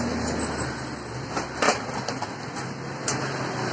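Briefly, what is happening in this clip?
Stick-welding arc crackling and hissing from an inverter MMA welder set to about 65 amps.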